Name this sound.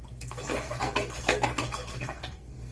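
sink tap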